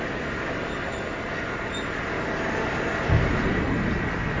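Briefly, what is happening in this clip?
Steady road and engine noise of a vehicle driving through town streets.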